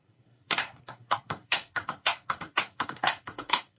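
A steel spoon stirring milk in a glass jug, clinking rapidly against the glass at about five or six knocks a second. It starts about a second in and stops just before the end.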